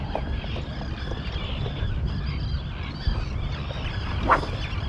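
Many birds calling at once: a steady chatter of short, high calls, over a low outdoor rumble of wind and water. A single sharp click sounds about four and a half seconds in, and a falling call begins near the end.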